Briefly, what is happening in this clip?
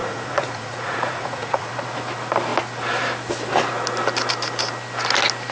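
Scattered small clicks, taps and scratches of hands handling the camera as it is repositioned.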